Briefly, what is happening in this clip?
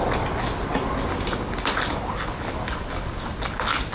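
Close-up biting and chewing of a crisp pan-fried cake, with irregular crunches and crackles of the crust.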